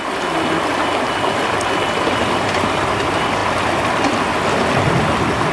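River water running steadily over a shallow, rocky bed, fading in at the start.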